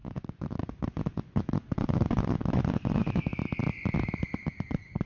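A string of firecrackers going off in rapid, irregular bangs, joined about halfway through by a high whistle that slowly falls in pitch.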